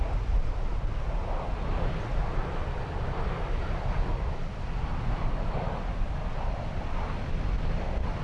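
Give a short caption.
Wind buffeting the microphone in a heavy, unsteady low rumble. Beneath it, the engine noise of a jet airliner swells and fades.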